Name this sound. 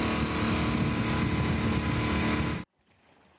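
boat engine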